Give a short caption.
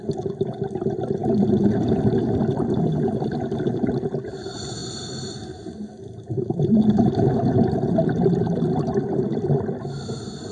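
Underwater breathing through a scuba regulator.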